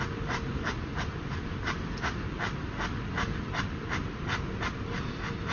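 Faber-Castell Pitt pastel pencil scratching on pastel paper in short, quick, even strokes, about three a second, as colour is hatched firmly into a drawing.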